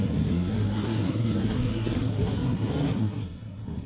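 Multi-engine heavy modified pulling tractor running loud at full throttle under load while pulling the sled, with a low, steady engine note. The engines ease off briefly a little over three seconds in, then come back up.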